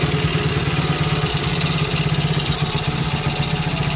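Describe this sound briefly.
Small motorcycle engine idling steadily with an even, fast throb, running on its freshly rewired ignition after starting at once.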